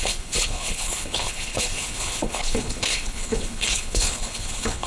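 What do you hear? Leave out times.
Gloved hands folding and punching soft yeast dough with flour in a glass bowl: an irregular run of soft pats and squishes with small sharp clicks.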